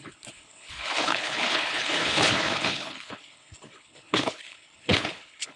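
Two sharp machete chops into oil palm material, less than a second apart, after a couple of seconds of loud rustling and crunching of dry palm fronds and leaf litter.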